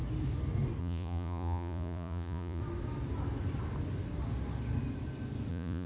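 Insects, likely a cicada chorus, droning in one steady high-pitched tone over a low rumble.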